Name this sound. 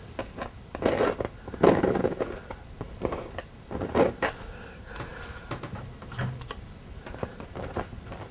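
palette knife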